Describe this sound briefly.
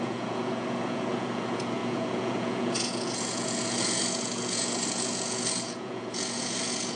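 Wood lathe running with a steady hum while a scraper cuts into a spinning rectangular mahogany blank.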